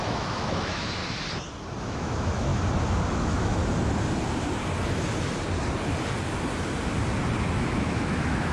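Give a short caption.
Loud rushing wind buffeting the camera's microphone as a skydiver leaves the aircraft and falls at freefall speed.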